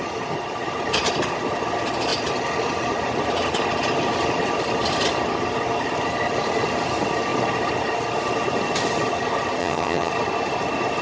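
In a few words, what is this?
boat engine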